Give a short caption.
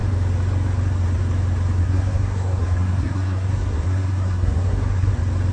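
1966 Chevrolet Corvair's air-cooled flat-six engine idling steadily, running on fuel from a newly fitted electric fuel pump.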